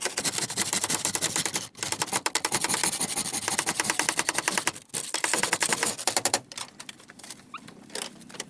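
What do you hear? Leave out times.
Rapid clicking and rasping of bamboo being worked by hand.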